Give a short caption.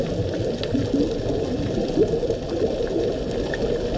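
Underwater ambience picked up by a camera in a dive housing: a steady, muffled low rumbling wash of water with a few faint clicks.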